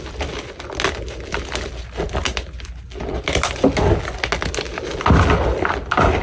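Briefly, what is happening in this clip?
Hands crushing and crumbling chunks of gym chalk: irregular crunching with sharp crackles and snaps.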